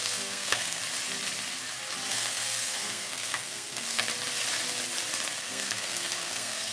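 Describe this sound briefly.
Melinjo leaves and spice paste sizzling in hot oil in a wok while being stirred and tossed with a wooden spatula, sautéed until wilted.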